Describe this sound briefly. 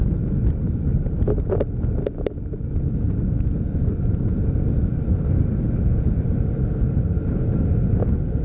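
A vehicle driving along a paved road: a steady engine hum under constant low road rumble.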